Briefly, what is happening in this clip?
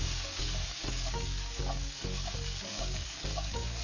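Sweet corn kernels sizzling in margarine in a non-stick frying pan as they are stirred and tossed, with a few sharp clacks against the pan.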